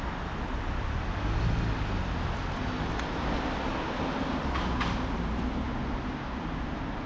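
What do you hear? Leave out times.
Steady low rumble of vehicle traffic.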